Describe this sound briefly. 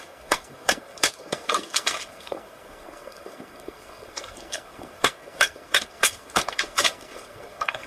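Batoning firewood.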